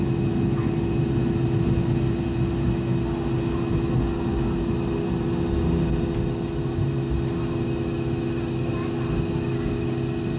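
Train running along the track, heard from inside the carriage: a steady low rumble with a constant hum.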